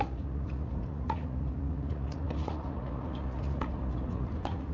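Pickleball paddles hitting the ball in a rally: five sharp, ringing pops, roughly one a second, over a steady low rumble.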